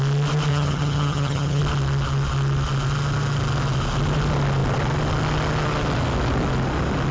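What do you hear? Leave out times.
Yuneec Q500 quadcopter's electric motors and propellers running in flight, heard close up as a loud, steady hum over a rushing noise.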